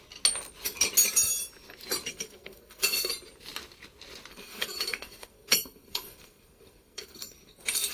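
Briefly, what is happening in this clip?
Metal hand tools clinking and clattering.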